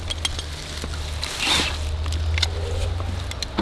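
Jumper cables being handled: scattered light clicks and rattles from the metal clamps and a brief rustle of the cables, over a low steady hum.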